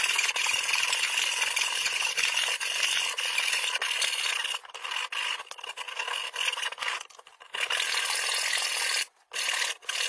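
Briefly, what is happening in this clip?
Wood being rough-cut with a saw to shape a cello scroll.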